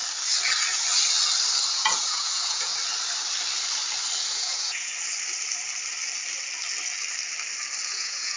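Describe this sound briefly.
Chicken breast pieces sizzling in a frying pan, a steady hiss.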